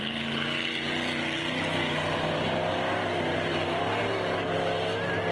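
Eight-cylinder off-road pickup truck's engine running hard under throttle through a dirt slalom, its pitch steady at first, then rising and falling a little from about two seconds in as the driver works the throttle.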